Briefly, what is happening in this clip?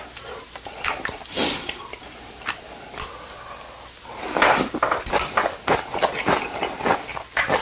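Close-up eating sounds: a person slurping spoonfuls of red bean porridge with rice balls and chewing with wet mouth clicks and some crunching.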